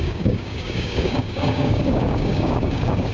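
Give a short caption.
Engine and road noise of a moving vehicle, heard from on board as a steady low hum.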